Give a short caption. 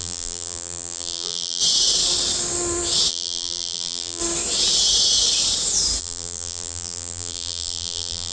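Tropical rainforest insect chorus.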